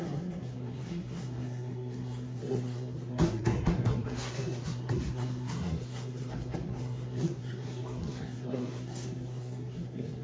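Paint being rubbed and scraped onto a large wall-hung canvas, with a cluster of rough strokes about three and a half seconds in, over a steady low drone of several held tones.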